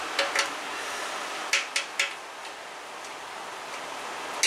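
A few short metal clicks as a bolt is turned by hand into a freshly tapped hole: two about half a second in, three around two seconds, one near the end. A steady hiss runs underneath.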